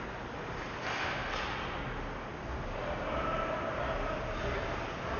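Indoor ice hockey rink ambience during play: a steady rumble and hiss of the arena, with two sharp scrapes or clacks about one and one and a half seconds in, and faint distant voices from about halfway.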